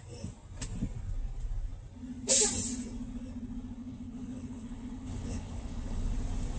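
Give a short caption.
Semi truck's diesel engine running low and steady as the rig creeps across the yard, with a few short, loud hissing bursts.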